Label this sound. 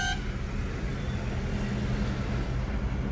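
car horn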